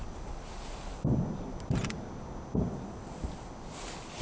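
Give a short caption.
Distant aerial firework shells bursting: a string of low booms.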